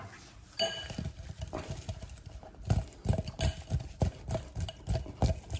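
Boiled new potatoes tumbling and knocking inside a glass bowl as it is shaken to coat them in butter, salt and parsley: an irregular patter of soft knocks, with a ringing glass clink about half a second in.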